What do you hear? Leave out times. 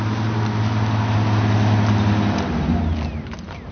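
An old four-wheel-drive SUV's engine running as it pulls away and drives down a dirt driveway.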